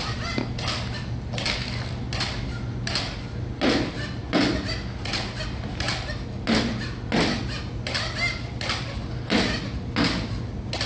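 SALTO, a small one-legged jumping robot, hopping over and over: a sharp tap from each landing, about two a second, some landings louder than others.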